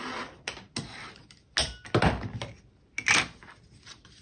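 Rotary cutter drawn along an acrylic ruler on a cutting mat, trimming the fabric seam allowance: a short rasping stroke, then a second one. Several sharp clicks and knocks follow as the cutter and ruler are handled and set down on the mat.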